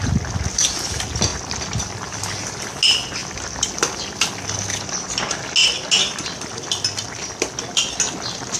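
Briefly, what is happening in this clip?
Irregular clinks and taps of chopsticks and metal spoons against ceramic bowls and a stainless steel hot pot during a meal, over a steady high hiss.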